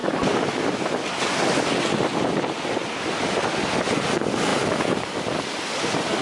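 Sea surf breaking and washing against a rocky shore, with wind buffeting the microphone.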